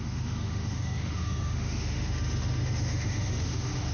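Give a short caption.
BNSF diesel freight locomotives passing close by, their engines running with a steady low drone over the rumble of the train.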